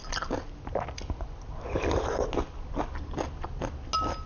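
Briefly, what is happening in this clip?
Close-miked eating: chewing and slurping of sour soup, with a metal spoon clinking against a ceramic bowl several times with a short ringing tone.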